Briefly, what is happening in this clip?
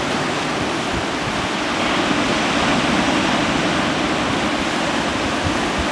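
Surf washing over a rocky shore.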